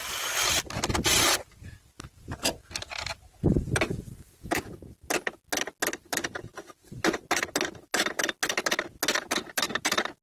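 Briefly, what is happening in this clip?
Hand ratchet wrench clicking as a bolt on a front-end bracket is turned.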